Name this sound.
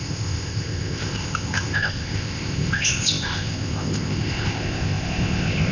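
monkey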